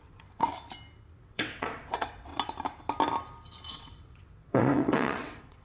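Metal clinks and scrapes of a ceiling fan motor being taken apart with a screwdriver, with short metallic rings. A louder clatter near the end comes as the steel case is pulled off the copper-wound stator.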